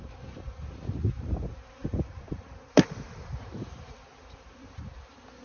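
A package of honeybees buzzing loudly around the microphone as they are shaken out of their plastic package box into a hive, single bees passing close with a rising and falling hum. Dull knocks from the box being shaken, and one sharp knock about three seconds in.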